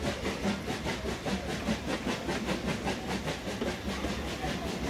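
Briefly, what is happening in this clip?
Krauss steam tram locomotive FP 4 "Rimini" running along the track, its wheels and steam making a steady, fast, regular clatter with a hiss.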